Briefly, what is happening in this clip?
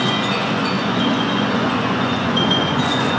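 Wind chimes tinkling.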